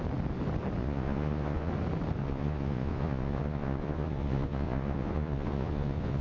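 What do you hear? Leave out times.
Light aircraft's engine and propeller running, heard through heavy wind buffeting on a wing-mounted camera microphone, as a steady, loud rush during a low final approach and landing on a dirt strip.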